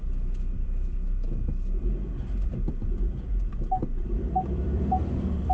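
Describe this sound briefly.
Ford Ranger heard from inside the cab, its engine running at low revs with a steady low rumble as it crawls over a rough track.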